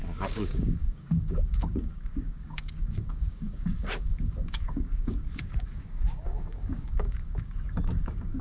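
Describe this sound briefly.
Water lapping against a bass boat's hull, with a low steady rumble and scattered light clicks and knocks.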